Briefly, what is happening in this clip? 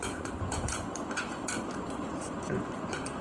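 Plastic chopsticks clicking and scraping against a ceramic plate while gathering up noodles.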